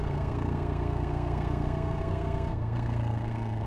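Royal Enfield Bullet's single-cylinder engine running while the motorcycle is ridden, a steady exhaust beat; the note shifts about three seconds in.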